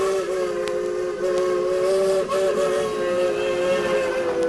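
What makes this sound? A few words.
steam locomotive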